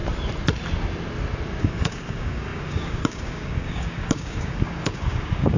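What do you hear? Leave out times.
Basketball being dribbled on a hard court.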